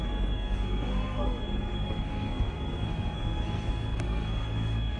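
Tank driving at speed, its engine and tracks making a steady, heavy rumble with a constant high whine over it.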